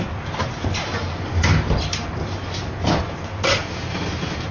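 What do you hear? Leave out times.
Kitchen clatter: a handful of short knocks and clunks.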